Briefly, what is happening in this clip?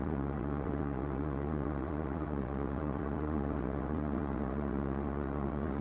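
Steady drone of a Van's RV-7A's piston engine and propeller heard inside the cockpit.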